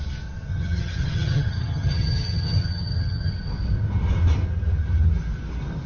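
Manchester Metrolink Bombardier M5000 tram running on street track, heard from inside the car: a steady low rumble, with a high wheel squeal on the rails about two to four seconds in. The sound dies down near the end as the tram slows for a stop.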